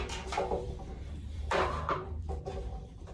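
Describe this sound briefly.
An irregular series of light metallic knocks and clatters from parts being handled on a BSA C15 motorcycle, some with a short ring.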